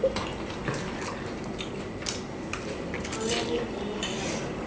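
Forks clinking and scraping against plates in irregular light clicks as several people eat, with a longer scrape about three and a half seconds in.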